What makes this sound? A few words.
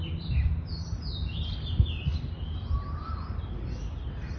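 birds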